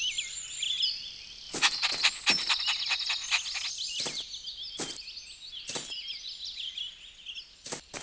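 Birdsong ambience of small birds chirping and tweeting, with light taps running through it: a quick run of them about one and a half seconds in, then a few scattered ones.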